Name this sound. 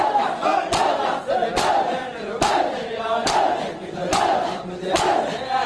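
chest-beating crowd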